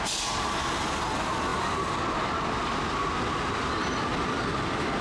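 Subway train running on the rails: a loud, steady rumble of wheels on track with a faint whine. A short burst of hiss comes just after the start.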